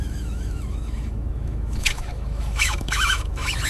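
A hooked bass thrashing and splashing at the water's surface, with a run of sharp, irregular splashes starting about halfway through, over a steady low rumble.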